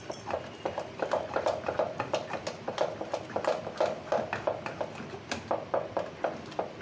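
A wooden spoon mashes cooked whole moong beans in an aluminium pressure cooker, knocking against the pot several times a second. The knocking stops near the end.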